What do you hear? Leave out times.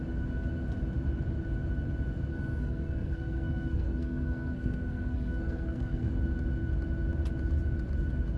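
Cabin noise of a Boeing 737-700 taxiing, heard inside the cabin over the wing: its CFM56-7B engines' steady whine at taxi power over a low rumble.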